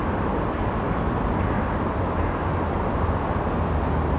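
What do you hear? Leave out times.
Steady outdoor city background noise: a low, even hum of distant road traffic.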